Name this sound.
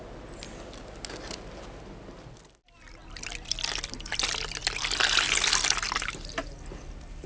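pouring water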